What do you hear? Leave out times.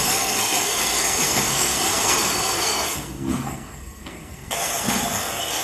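FS Class 740 steam locomotive letting off steam in a loud, steady hiss.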